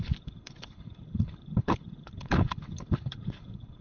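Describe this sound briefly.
A battery pack of cylindrical lithium cells in plastic cell holders handled on a workbench: irregular clicks, knocks and scrapes as the pack is set down, turned and taped.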